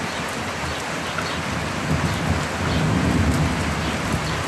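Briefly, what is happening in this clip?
Steady rain falling, with scattered close drops ticking. Low rumbles swell up a few times.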